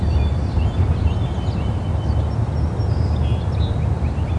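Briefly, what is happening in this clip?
Songbirds calling by a river.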